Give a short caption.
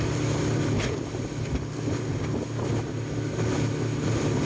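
Speedboat engine running steadily while the boat is underway, with wind buffeting the microphone over the drone.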